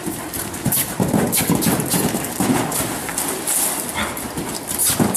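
Hoofbeats of a cantering horse on soft dirt arena footing: a run of dull thuds, loudest and thickest about one to two seconds in.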